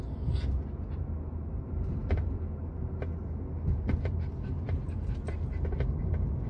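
Steady low rumble of road and engine noise inside the cabin of a moving car, with a few faint clicks.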